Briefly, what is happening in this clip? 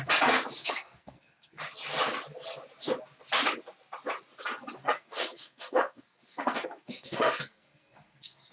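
Plastic shrink wrap on a hobby box being torn and crinkled by hand: a dozen or so short, irregular rustling rips.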